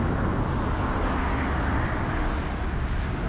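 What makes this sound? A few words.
wind noise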